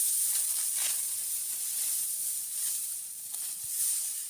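Dry wheat stalks rustling and crackling as they are bunched by hand and cut with a toothed hand sickle, with a few short sharp rasps as the blade goes through.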